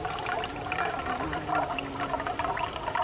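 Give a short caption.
Boiled coffee poured from a stainless camp pot through its spout strainer into a stainless steel mug: a steady trickling pour with splashing as the mug fills.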